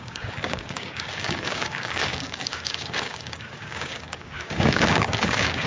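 Footsteps rustling and crunching through tall grass and weeds, with scattered crackles of trampled stems and a louder stretch of rustling about four and a half seconds in.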